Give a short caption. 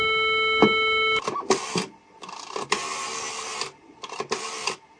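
1958 RWT CB-49 Bakelite rotary telephone with the handset off the hook.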